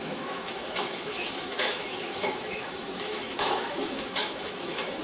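Onions sizzling as they caramelize in a stainless-steel pot, stirred with a utensil that scrapes and knocks against the pot at irregular moments, a few of the knocks sharper than the rest.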